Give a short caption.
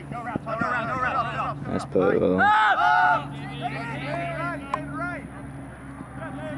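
Players' voices shouting and calling across an ultimate frisbee field, with words that can't be made out.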